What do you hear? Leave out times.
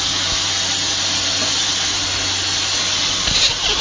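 A machine running steadily: a constant low hum under an even hiss.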